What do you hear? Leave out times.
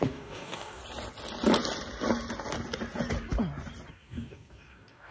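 Sharp knocks and scuffs of a 29-inch mountain unicycle and shoes on dry, gravelly dirt as a rider mounts it and comes off again.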